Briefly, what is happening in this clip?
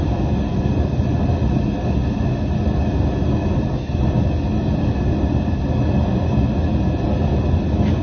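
Propane forge burner running, a steady low rushing noise that does not let up.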